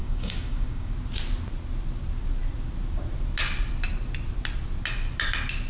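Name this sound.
knife chopping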